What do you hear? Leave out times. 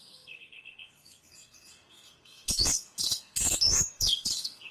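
Orange-headed thrush singing.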